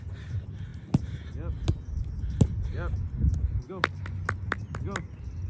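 A soccer ball being kicked and passed between players on artificial turf: sharp single strikes every second or so, then a quick run of close touches about three and a half seconds in. A steady low wind rumble sits on the microphone.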